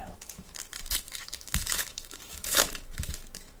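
A Panini Select baseball card pack's wrapper being torn open by hand, with faint crinkling and a few short sharp rips about one, two and three seconds in.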